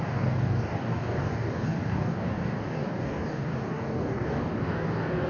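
City street traffic noise: vehicle engines running with a steady low hum, over a continuous wash of road noise.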